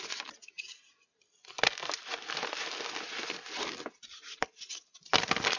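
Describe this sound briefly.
Chunks of reformed gym chalk being crushed and crumbled by hand into a bed of loose chalk powder.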